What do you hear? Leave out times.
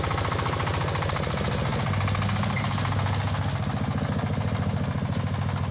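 Single-cylinder diesel engine of a boat-hulled paddy-field tractor chugging in rapid, even beats as it works a rotary tiller through flooded mud.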